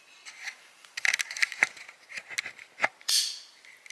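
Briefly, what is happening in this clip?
Handling noise from the recording phone or camera as it is picked up and moved close to the microphone: a scatter of clicks, taps and small knocks, with a few short rustles.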